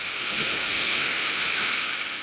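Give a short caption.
Surf breaking and washing up a shallow sandy beach: a steady hiss of foaming water that swells and eases.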